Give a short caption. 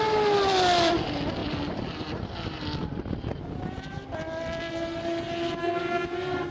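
Formula Renault 2.0 single-seater race cars' four-cylinder engines at high revs, heard from trackside across several cut-together clips. The engine note glides down and steps up as the cars pass, brake and change gear.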